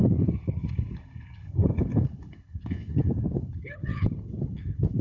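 Penny board's small wheels rolling over a concrete sidewalk, a low rumble that comes in uneven bursts about once a second as the rider pushes and coasts. A short vocal sound about three and a half seconds in.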